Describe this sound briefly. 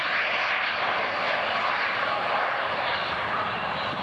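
L-39 Albatros jet trainers taking off, their turbofan engines giving a loud, steady jet noise.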